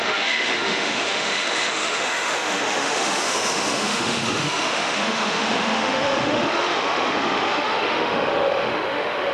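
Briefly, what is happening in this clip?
Airbus A320-200 airliner on final approach with gear down, its twin jet engines passing low overhead.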